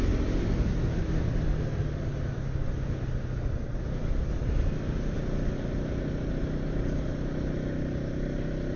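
Motorcycle engine running steadily while riding at cruising speed, with wind and road noise.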